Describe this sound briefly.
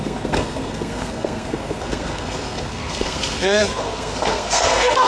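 Footsteps on a pavement over a faint, steady street background.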